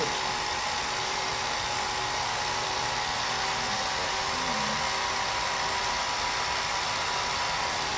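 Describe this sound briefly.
Home-movie film projector running steadily, a continuous mechanical whir with a constant hum as the film feeds through.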